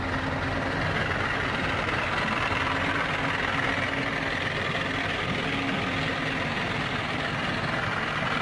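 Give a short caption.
Heavy diesel engines of a dump truck and a Hyundai 220 excavator running steadily, a constant low drone with no strong knocks or impacts.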